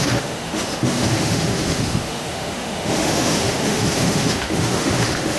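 Numatic Henry vacuum cleaner running steadily, its metal wand sucking up loose wood shavings, with a high hiss that grows louder in stretches as the nozzle works the pile.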